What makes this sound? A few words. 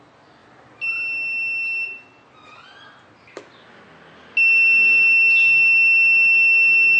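buzzer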